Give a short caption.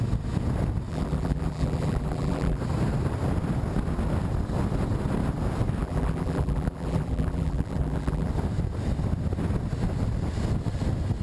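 Motorcycle riding at a steady cruise: the engine runs under a heavy, steady wind rumble on the bike-mounted microphone.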